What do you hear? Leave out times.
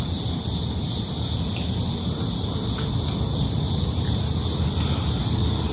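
Steady, unbroken chorus of insects, a high-pitched drone like crickets, over a low steady rumble.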